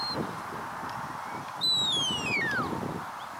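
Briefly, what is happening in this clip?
Herding handler's whistle commands to a sheepdog.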